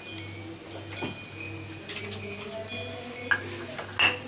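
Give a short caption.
Stainless-steel bowl and mixer-grinder jar clinking and knocking as soaked rice and grated coconut are tipped and scraped into the jar.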